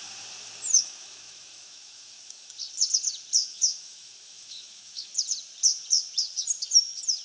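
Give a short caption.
Japanese wagtail singing.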